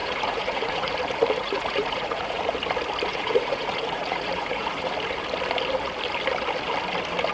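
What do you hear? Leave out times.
Water pouring in a thin stream from a pipe spout and splashing onto rocks into a shallow stream: a steady splashing and trickling.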